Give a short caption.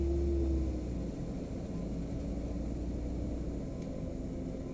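Bus engine and road noise heard from inside the cabin, a steady low hum.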